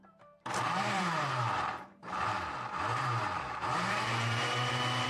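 Oster countertop blender puréeing cilantro with water and olive oil. It starts about half a second in and cuts out briefly about one and a half seconds in, its motor pitch rising and falling as it works through the leaves. Near the end it settles into a steady run at high speed.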